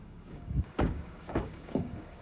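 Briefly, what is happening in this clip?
A Changan car being boarded.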